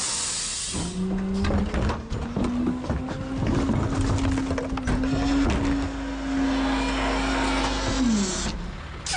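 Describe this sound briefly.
Garbage truck at work.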